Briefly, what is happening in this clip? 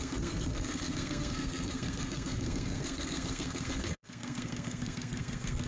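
Scale-model Case steam traction engine running steadily, a fast even rhythm of beats.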